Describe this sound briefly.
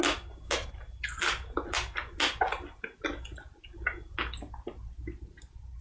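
Close-up mouth sounds of a person eating a white-chocolate-coated Magnum ice cream bar that has begun to melt: wet chewing and smacking clicks.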